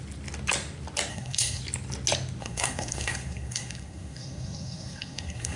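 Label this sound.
slime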